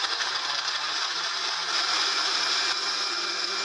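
Countertop jug blender running at maximum speed, churning banana, kiwi, walnuts and apple juice into a smoothie. The motor noise is loud and steady, with a low hum that steps up slightly in pitch about a second in.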